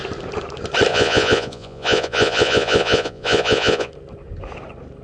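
Airsoft rifle firing on full auto, in several short bursts of rapid, evenly spaced shots with a mechanism whine over them, the longest burst close to a second, stopping after about four seconds.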